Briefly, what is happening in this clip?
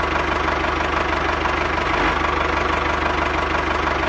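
Engine running steadily with a fast, even knocking beat and a steady tone over it, the running sound of the miniature DIY model tractor as it drives with its trailer. It starts and stops abruptly.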